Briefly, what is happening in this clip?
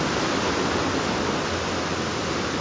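Sea surf churning and rushing through a narrow rock gully: a loud, steady rush of foaming water.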